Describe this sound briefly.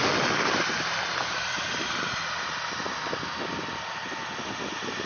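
Air ambulance helicopter's turbine engines and rotor running on the ground.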